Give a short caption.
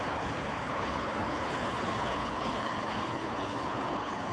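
Steady road traffic noise on a city street, with cars passing continuously.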